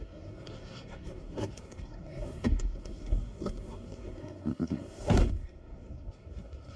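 Fibreglass boat's padded engine hatch being handled with a few soft knocks and bumps, then lowered shut with a single loud thud about five seconds in.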